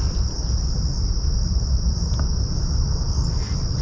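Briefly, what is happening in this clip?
Steady, high-pitched chorus of insects singing without a break, with a low rumble underneath and a few soft handling clicks.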